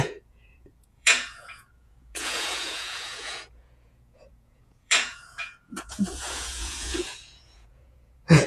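A man breathing hard while straining through cable pulldown reps. There are short, sharp breaths out and two long hissing breaths, each about a second and a half.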